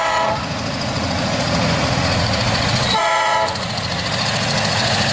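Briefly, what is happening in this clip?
Heavy diesel locomotives' air horn sounding four chord-like blasts, long, long, short, long: the grade-crossing signal as the lead unit nears a road crossing.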